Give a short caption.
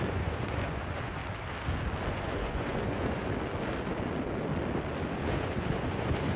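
Wind blowing hard across the microphone on a moving ferry's open deck, a steady loud rush of noise.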